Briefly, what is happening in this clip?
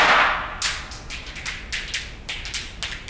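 A primer-powered single-shot pistol firing a 4.5 mm lead ball.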